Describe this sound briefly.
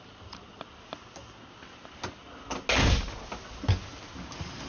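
A lightweight RV interior door being handled.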